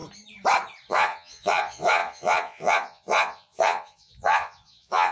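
Tied-up guard dogs barking over and over, short sharp barks about two to three a second, with a brief pause near the end.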